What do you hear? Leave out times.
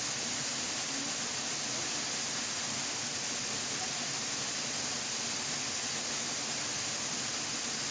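Steady hiss of rushing stream water, even and unbroken.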